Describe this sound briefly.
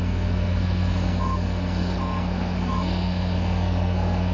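Commuter train's diesel locomotive idling, a steady low drone.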